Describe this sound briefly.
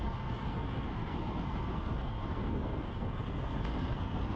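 Steady wind rush and low buffeting on a GoPro microphone riding on a racing bicycle at speed, mixed with tyre and road noise, with a thin steady whine underneath.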